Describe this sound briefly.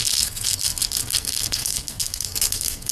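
A necklace handled and rubbed, its parts clicking and rattling against each other in a dense, continuous crackle, broken by a few short pauses.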